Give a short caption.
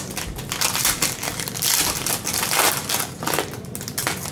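Foil wrapper of a Panini Prizm basketball card pack crinkling and crackling as it is handled in the hands.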